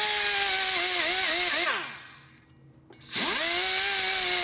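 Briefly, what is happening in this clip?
Die grinder porting the aluminium cylinder head of a Harley-Davidson Twin Cam 110, running with a steady high whine.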